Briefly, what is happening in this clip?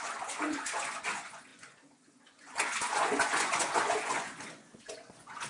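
A baby splashing bathwater with both hands, slapping the water surface in a tub.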